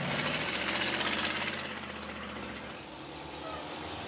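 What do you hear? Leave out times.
Several school bus engines revving hard and straining under load, pitch rising and falling, as the buses ram and push against each other.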